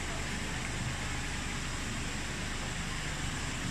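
Steady, even rushing hiss with a low rumble underneath, unbroken throughout.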